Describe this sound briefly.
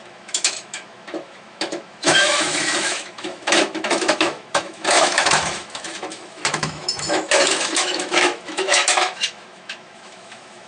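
Projector being taken apart for scrap.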